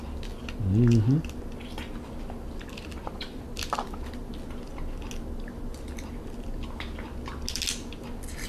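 Close-up eating sounds of steamed blue crab: chewing and mouth sounds, with scattered sharp crackles and clicks as shell is cracked and picked. A short hummed "mm" comes about half a second in.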